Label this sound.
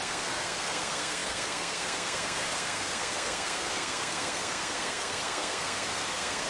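rushing noise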